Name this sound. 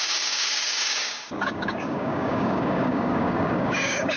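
refrigerant release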